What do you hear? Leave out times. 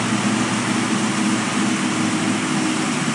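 Twin-turbo 632 cubic-inch big-block Chevy V8 in a Chevelle idling steadily on a chassis dyno.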